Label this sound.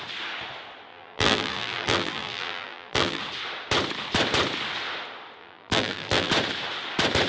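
rifle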